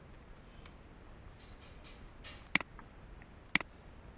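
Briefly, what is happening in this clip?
Soft computer-keyboard keystrokes as an IP address is typed in.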